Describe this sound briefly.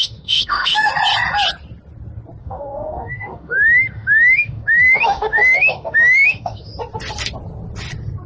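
Indian game rooster calling.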